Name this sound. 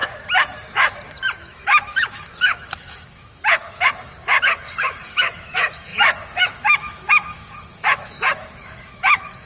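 dog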